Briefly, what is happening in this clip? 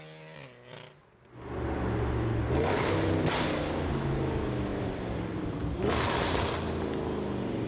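Modified performance cars heard one after another: loud engines and exhausts accelerating hard, revs rising and dropping at each gear change.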